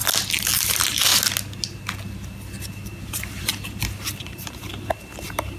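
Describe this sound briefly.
A Magic.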